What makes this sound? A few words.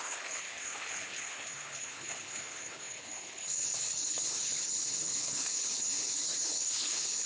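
insects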